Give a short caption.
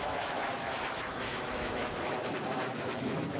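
Twin F119 turbofan engines of an F-22 Raptor flying a display overhead.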